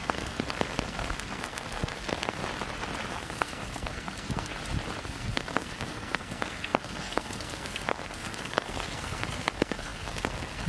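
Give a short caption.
Steady light rain.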